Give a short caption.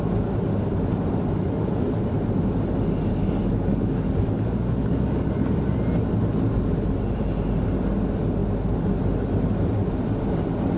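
Steady in-cabin drone of a 2017 Honda N-BOX Custom kei car cruising at expressway speed: its 660 cc turbocharged three-cylinder engine and its tyres on a damp road, a low, even rumble with no changes.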